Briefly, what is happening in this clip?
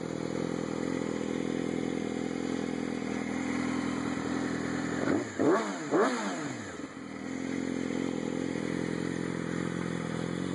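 2007 Yamaha YZF-R6's inline-four through a full Arrow exhaust system, idling steadily.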